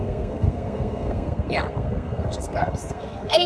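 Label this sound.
car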